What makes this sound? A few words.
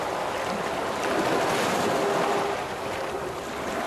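wind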